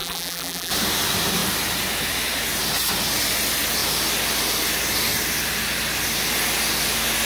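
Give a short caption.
A pressure washer's high-pressure jet sprays and spatters onto stone patio slabs, rinsing them down. It makes a steady, loud hiss with a constant low hum underneath.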